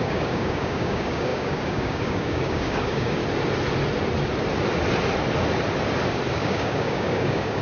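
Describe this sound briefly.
Surf washing against the rocks and wind on the microphone, a steady rushing noise throughout.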